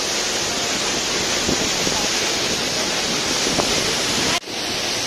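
Steady rushing noise of a waterfall crashing into a rocky pool. The sound breaks off for an instant about three-quarters of the way through, then comes back.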